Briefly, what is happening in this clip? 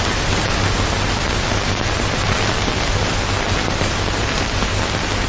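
Steady static hiss with scattered clicks and pops over a low hum, the crackle of old film noise.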